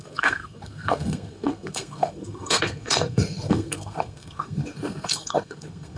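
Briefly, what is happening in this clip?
A person biting and chewing pieces of dry clay: a steady, irregular run of sharp crunches and grinding chews.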